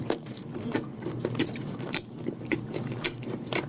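A person chewing a mouthful of burger close to the microphone: irregular sharp mouth clicks and smacks, about two or three a second.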